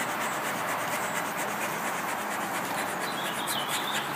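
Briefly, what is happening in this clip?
Brittany dog panting steadily while towel packs are pressed and rubbed on her belly, with faint bird chirps now and then.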